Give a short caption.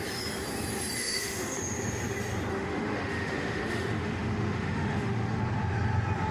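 Freight train of well cars carrying truck trailers rolling past, with a steady wheel squeal.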